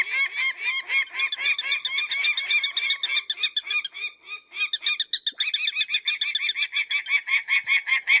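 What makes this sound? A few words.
falcon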